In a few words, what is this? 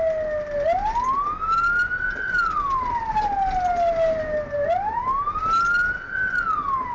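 siren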